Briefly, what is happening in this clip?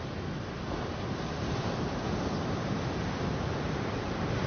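Surf breaking on a sandy beach.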